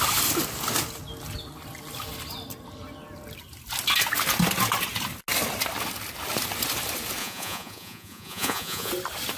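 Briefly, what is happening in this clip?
Hands rummaging in shallow muddy water among water hyacinth: water sloshing and trickling as clumps of plants and roots are pulled up.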